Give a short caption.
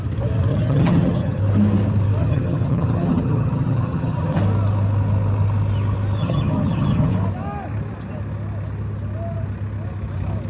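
Voices of people talking at the scene.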